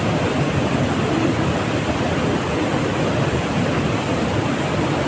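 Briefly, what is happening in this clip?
Waterfall's steady rush of falling water, even and unbroken.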